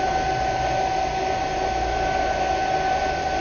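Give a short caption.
Hair dryer blowing steadily, a constant whine over the hiss of the airflow, heating a phone's back cover to soften its double-sided adhesive tape.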